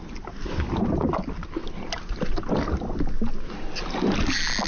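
Water slapping against a drifting jet ski's hull, with scattered knocks and handling noises and a brief hiss about four and a half seconds in.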